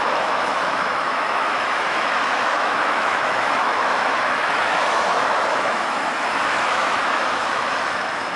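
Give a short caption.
Cars passing one after another on a wet road, their tyre hiss swelling and fading several times as each goes by. A faint steady high tone runs underneath.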